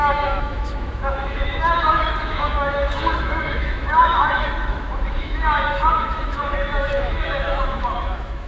konversationen wartender taxifahrer an kölns touristenmeile dom - zufalls aufnahmen an wechselnden tagen
soundmap nrw: social ambiences/ listen to the people - in & outdoor nearfield recordings